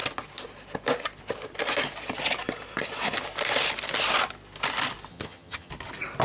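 Crinkling and rustling of packaging, with scattered clicks and taps, as a plastic model kit's box is opened and its contents are handled.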